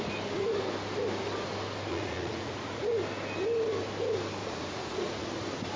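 Low hooting calls, in phrases of three short notes about half a second apart, repeated a few times.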